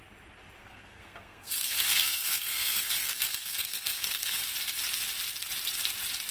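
A beef-mince chapli kabab patty hitting hot oil in a frying pan: after a quiet start, sizzling begins suddenly about one and a half seconds in and carries on as a loud, crackling hiss of frying.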